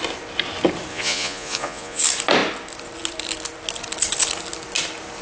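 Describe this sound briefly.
Handling noise from a coiled Ethernet patch cable being loosened and unwound by hand: scattered rustles and light knocks.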